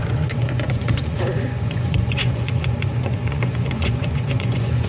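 Scattered light clicks and taps of hands and a tool working the car stereo head unit into its metal dash mounting bracket, over a faint steady low hum.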